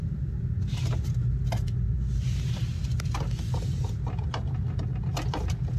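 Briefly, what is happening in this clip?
Steady low background hum with faint, scattered small clicks and a few soft rustles.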